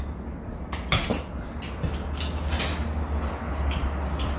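Eating utensils clinking and tapping against ceramic bowls and a plate as a meal is eaten: a handful of separate light clicks over a steady low hum.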